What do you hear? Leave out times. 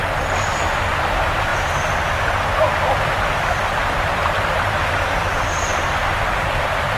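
Yarra River water flowing in a steady rush.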